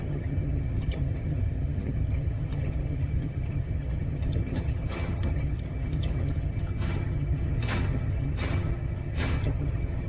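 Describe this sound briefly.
Steady low running rumble heard from the cab of the SSP 110 SW rail vehicle as it travels along the track.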